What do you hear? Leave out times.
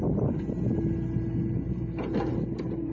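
John Deere 60G compact excavator working: its diesel engine and hydraulics run with a steady hum.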